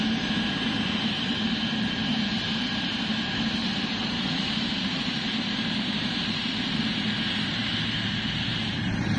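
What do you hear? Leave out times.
Boeing 777-300ER's GE90 turbofan engines running steadily.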